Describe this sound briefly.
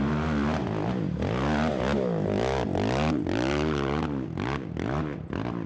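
Race quad (ATV) engine revved up and down over and over as the rider works the throttle through the turns, with short knocks and clatter from the machine and the ground.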